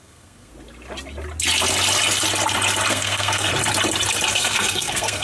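NEFF dishwasher's drain pump starts with a low hum, and about a second in water begins gushing from the drain hose into a plastic bucket, splashing steadily: the machine draining again now that the blockage in its drain pipe has been cleared.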